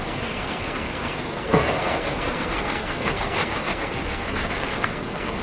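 Steel wool being rubbed back and forth over the aluminum transaxle housing of a Craftsman lawn tractor, a faint scrubbing, with one soft knock about a second in.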